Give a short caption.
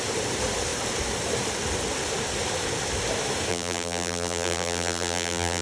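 Steady rush of a small waterfall pouring into a river pool close by.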